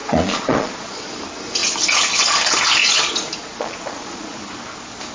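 Two light knocks, then a cup of apple cider vinegar is poured from a measuring cup into a steel saucepan of brown sugar and ketchup, splashing for about a second and a half.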